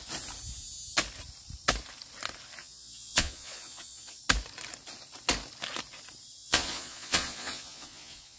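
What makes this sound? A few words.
grass chopping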